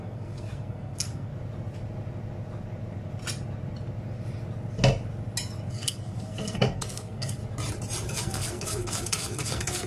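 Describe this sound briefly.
A metal wire whisk beating thick chocolate cake batter in a glass bowl.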